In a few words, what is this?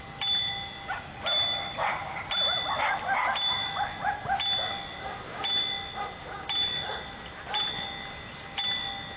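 level crossing bell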